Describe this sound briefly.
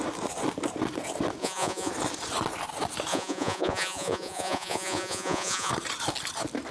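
Close-miked crunching and biting of frost-coated ice chunks: a run of sharp, irregular crunches.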